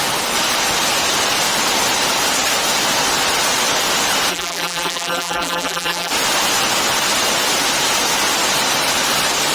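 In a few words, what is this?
rain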